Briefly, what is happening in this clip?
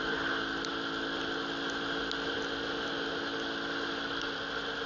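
Euro Rapido 110 scooter's engine running steadily at cruising speed, with wind and road noise.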